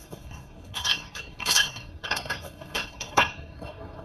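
Small metal bolts and screws clinking as they are handled and sorted. There are several sharp clinks, each with a short bright ring.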